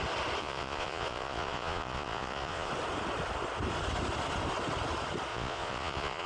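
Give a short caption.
Calm, small sea waves washing up a sandy beach in a steady, soft wash of surf, with wind gusting on the microphone.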